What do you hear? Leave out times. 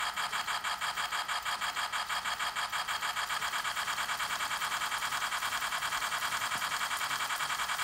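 O-scale Lionel BR-50 model steam locomotive running in place on its display track.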